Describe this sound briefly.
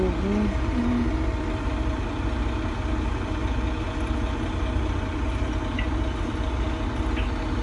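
A steady low mechanical drone with an even pulsing in the bass, like an idling engine, with a few faint ticks.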